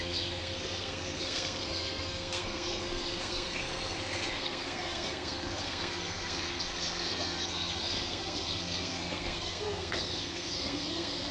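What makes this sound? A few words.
birds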